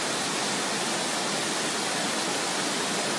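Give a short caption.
Cascading waterfall rushing over rock, a steady loud roar of white water.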